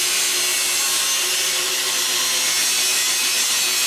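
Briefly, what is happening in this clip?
Corded angle grinder with a cutting disc grinding steadily through a rusted steel lawnmower blade.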